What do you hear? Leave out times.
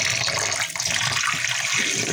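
Hot water poured from a kettle in a thin stream straight into a stainless steel kitchen sink's drain, a steady splashing trickle.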